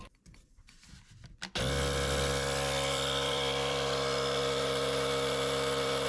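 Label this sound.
tire inflator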